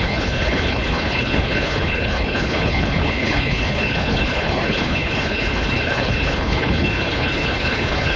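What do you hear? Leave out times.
Freight train of covered hoppers and autorack cars passing at speed: a steady rumble and rattle of car bodies and wheels on the rails.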